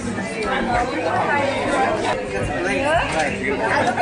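Crowd chatter: several people talking at once close by, no one voice clear.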